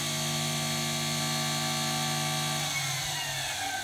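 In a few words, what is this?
electric motor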